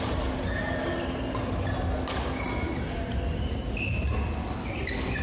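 Badminton racket strikes on a shuttlecock during a doubles rally, several sharp hits a second or more apart, with short shoe squeaks on the court mat in between. Voices chatter in the background.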